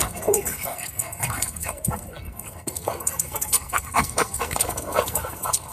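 Several dogs wrestling in rough play, with short, irregular dog vocalisations such as yips and play noises mixed with scuffling.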